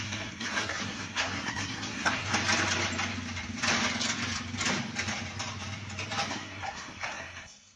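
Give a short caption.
An engine running steadily at an even pitch.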